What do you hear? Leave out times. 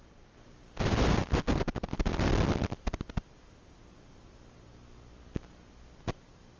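Steady hiss and faint hum of static on an analog FPV video link's audio channel, broken by scattered crackling clicks and pops.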